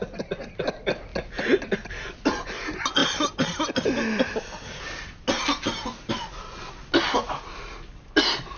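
A man laughing in short, breathy fits, breaking now and then into coughs.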